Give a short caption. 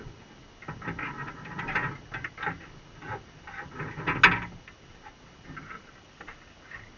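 Irregular clicks, scrapes and crackles heard underwater as Dungeness crabs clamber over the wire mesh and bait cage of a crab trap.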